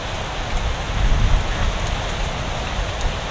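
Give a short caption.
Steady outdoor noise: an even hiss over a low, uneven rumble.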